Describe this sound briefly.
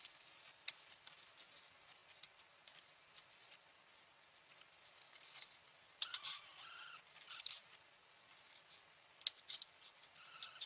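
Origami paper being folded and creased by hand: faint, scattered crinkles and small crackles of the paper.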